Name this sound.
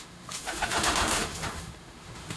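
pigeon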